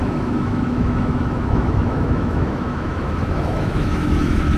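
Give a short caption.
Steady low rumble of motor traffic, with a faint steady whine on top.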